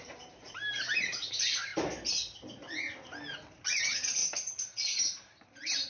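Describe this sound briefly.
Cockatiels chirping and calling without pause, many short rising-and-falling chirps overlapping, with wings flapping and a few sharp flutters now and then.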